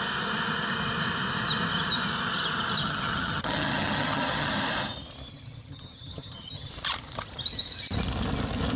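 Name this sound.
firewood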